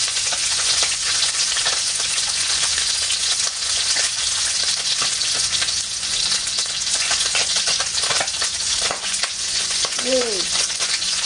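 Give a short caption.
Pieces of pindang tongkol (salted, boiled mackerel tuna) being shallow-fried in oil in an old Teflon pan: a steady hissing sizzle, dotted with small pops and clicks.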